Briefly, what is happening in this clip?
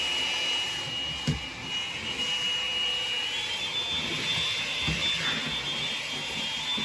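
Makita CL108 cordless stick vacuum switching on and spinning up.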